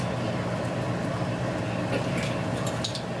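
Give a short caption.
Steady mechanical hum with a hiss beneath it, like a kitchen fan or appliance motor running.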